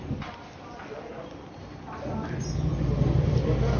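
Indistinct voices with a few clicks, then a low rumble that sets in a little past halfway and grows louder.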